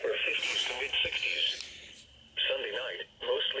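A weather-forecast voice speaking over a radio, sounding thin as through a small speaker, with a short pause about two seconds in.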